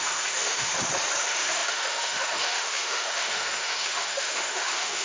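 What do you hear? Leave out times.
Hokkaido brown bear splashing in a pool as she paws and scratches at her coat in the water to shed winter fur.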